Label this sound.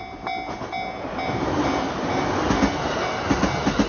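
crossing bell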